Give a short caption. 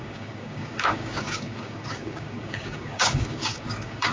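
Pages of a picture book being turned and handled: scattered clicks and paper rustles.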